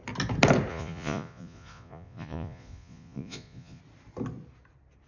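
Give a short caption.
Marking gauge scribing along timber in a series of scratchy rubbing strokes, in two runs.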